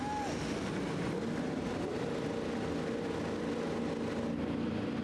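IndyCar race cars' 2.2-litre twin-turbocharged V6 engines running together on the starting grid just after being started, a steady loud drone with the pitch wavering slightly.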